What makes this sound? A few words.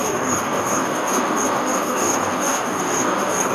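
insect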